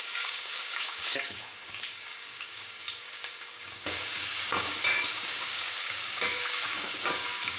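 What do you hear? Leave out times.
Chopped ginger, garlic and curry leaves sizzling in hot oil in a granite-coated pan.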